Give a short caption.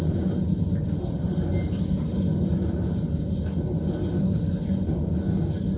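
A steady low rumbling hum.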